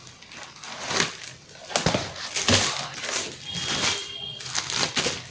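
Brown paper and plastic wrapping crinkling and tearing as it is pulled off by hand, in quick irregular rustles.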